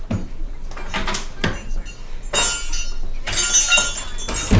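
Glass clinking and shattering in a series of separate crashes, with ringing after the bigger ones, then a heavy thump near the end.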